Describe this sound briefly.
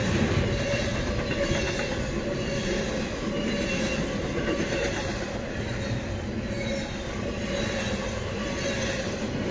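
Double-stack intermodal container freight train rolling past: a steady loud rumble and clatter of wheels on rail, with a thin steady wheel squeal running through it.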